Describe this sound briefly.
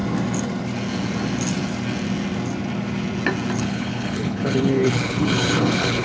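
An IDL 650 valve seat and guide machine's spindle cutter is boring out the old exhaust valve seat in a cast-iron small-block Chevy 327 cylinder head, ahead of a hardened seat being fitted.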